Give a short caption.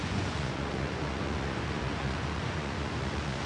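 Steady wash of sea surf along the shore: an even hiss with no separate wave breaks standing out.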